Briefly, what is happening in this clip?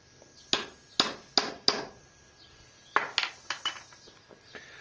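A small chisel cutting a barb into a steel finish nail clamped in a vise: sharp metal-on-metal taps in quick clusters of two to four, about a dozen in all.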